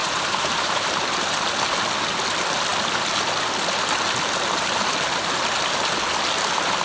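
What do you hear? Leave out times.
Shallow rocky stream running over boulders and pebbles: a steady rush of water through small riffles between the rocks, even and unchanging throughout.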